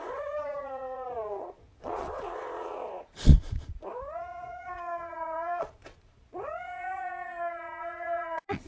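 Grey kitten crying in long, drawn-out meows: three wails of about two seconds each, the first falling in pitch, with a rough, breathy stretch after the first. A single loud thump comes just before the second wail.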